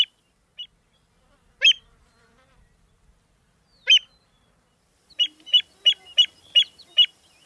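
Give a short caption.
Sharp, high bird calls.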